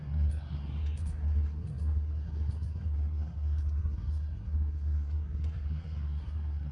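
Outdoor garden ambience: birds chirping in short high calls over a constant low rumble that swells and fades.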